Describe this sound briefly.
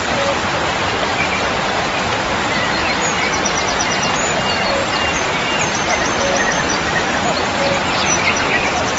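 Birds chirping.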